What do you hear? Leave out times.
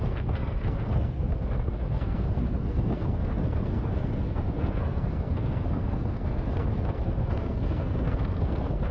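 Loud wind buffeting on the microphone held outside a moving S14 diesel multiple unit train, over the train's steady running noise on the rails.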